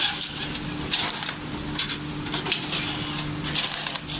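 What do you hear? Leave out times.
Signode semi-automatic strapping machine running with a steady hum, overlaid by rapid, irregular clacks and snaps as cartons are strapped one after another.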